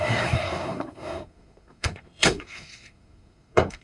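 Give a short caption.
Scissors snipping the plastic ties that hold toy figures to a cardboard packaging insert: a long series of sharp, separate snips.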